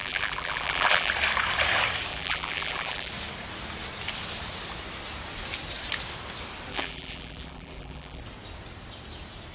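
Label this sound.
water splashing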